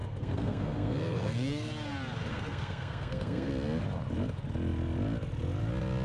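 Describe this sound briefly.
Two-stroke enduro motorcycle engine revved up and down again and again, each rev rising and falling in pitch. The bike is under load, being worked up a steep rocky climb.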